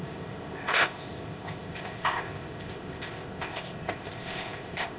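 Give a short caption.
Kitchenware clatter of a metal baking pan, spatula and plate.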